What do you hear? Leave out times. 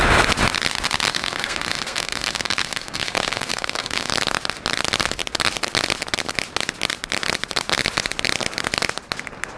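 Small youth-category firework fountains burning one after another, hissing as they spray sparks.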